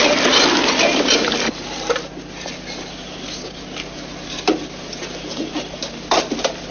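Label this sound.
running water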